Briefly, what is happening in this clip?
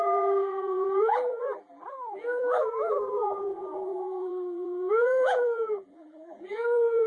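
Small shaggy terrier-type dog howling, a long run of drawn-out howls.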